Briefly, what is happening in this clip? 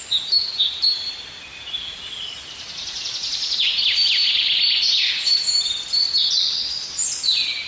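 Songbirds singing and chirping outdoors in repeated phrases of quick trills, sweeping notes and short high whistles, with brief quieter gaps between phrases.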